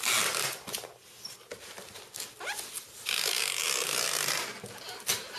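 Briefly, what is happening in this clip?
Packing tape pulled off a handheld tape gun onto a cardboard box.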